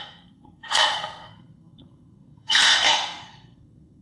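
Metal telescope fittings knocking as a two-inch adapter is slid into the focuser's draw tube. There is one sharp clack about a second in, then two sharp clicks about a quarter second apart near three seconds, each dying away quickly.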